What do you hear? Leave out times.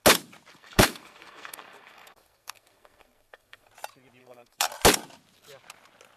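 Small-arms gunfire from infantry rifles.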